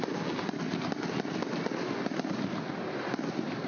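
Fireworks: a shell bursts with a sharp bang at the start, then a dense rumble runs on with scattered sharp pops and crackles.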